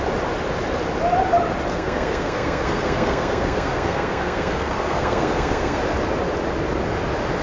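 Steady wind noise on the microphone over the wash of open river water, with a short faint chirp about a second in.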